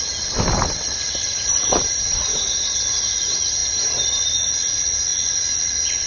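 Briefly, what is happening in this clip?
Steady high-pitched drone of insects in a tropical forest, with a few sharp rustles and thumps as a plastic tarp is handled and hung over a ridge line.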